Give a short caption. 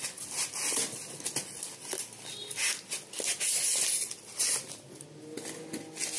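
Cardboard box flaps and plastic packaging being handled and pulled open by hand: irregular rustling and crinkling with sharper crackles and tearing sounds now and then.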